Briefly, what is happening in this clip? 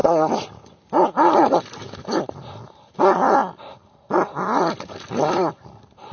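Dogs fighting.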